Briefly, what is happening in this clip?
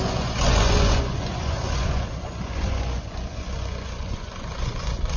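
Mahindra 585 DI tractor's diesel engine running under load, pulling a fully loaded trolley, its pitch rising and falling as it is revved.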